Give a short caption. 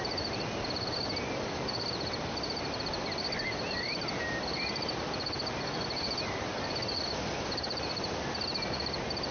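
Crickets chirping.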